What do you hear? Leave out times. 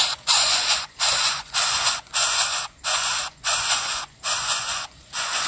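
Greater coucal chicks begging to be fed.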